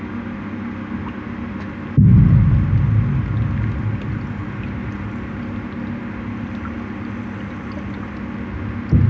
still boat on the peer of barreiro deep at night
10 September 2011, 15:01